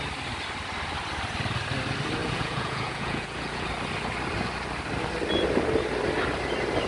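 Motorbike riding along, its engine running under a steady rush of wind on the microphone, getting a little louder near the end.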